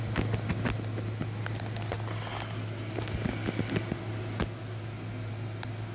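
A steady low hum with irregular sharp clicks and crackles scattered through it, a couple of them louder than the rest.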